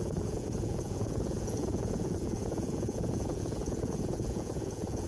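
Hunter Santa Barbara ceiling fan running, a steady low whir from the motor and spinning blades with many small irregular ticks running through it.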